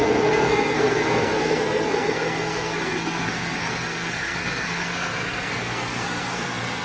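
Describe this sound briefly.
Countertop blender running continuously, churning thick puppy mush of soaked food and baby rice cereal. The motor's pitch sags just after it switches on as it takes the load.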